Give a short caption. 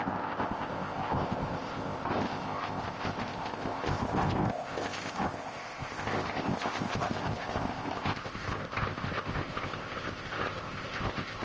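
Wind buffeting the microphone from a vehicle moving at speed, in uneven gusts over a steady rumble of road and engine noise.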